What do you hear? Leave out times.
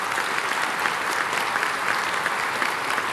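Large seated audience applauding.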